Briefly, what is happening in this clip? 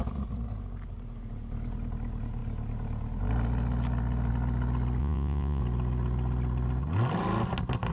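Lamborghini Urus twin-turbo V8 heard at its exhaust.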